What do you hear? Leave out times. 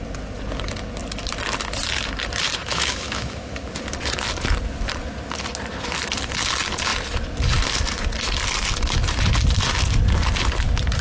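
Kraft paper facing of fiberglass insulation crinkling and rustling as it is handled and pressed flat.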